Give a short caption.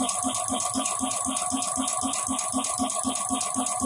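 Industrial sewing machine running steadily to drive its bobbin winder, filling a bobbin with thread: a quiet, even mechanical hum with a fast regular pulse and a faint steady whine.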